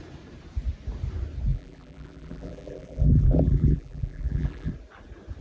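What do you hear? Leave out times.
Irregular low rumbling thuds from movement at a handheld camera's microphone.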